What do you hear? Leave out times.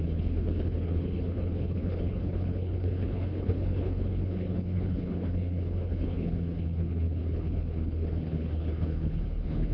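Cockpit sound of a 1969 Citabria 7ECA's 115 hp engine and propeller in flight, a loud, steady drone whose pitch shifts slightly a few times as power and airspeed change through aerobatic manoeuvres, with rushing air noise behind it.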